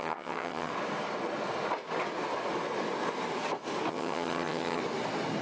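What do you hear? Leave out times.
Choshi Electric Railway train running on the line, its wheels clicking over rail joints as it grows steadily louder.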